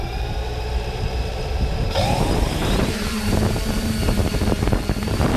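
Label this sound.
drone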